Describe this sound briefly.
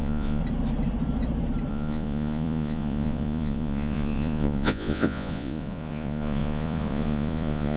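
Semi truck's diesel engine running steadily at low revs, heard from inside the cab while the rig backs slowly.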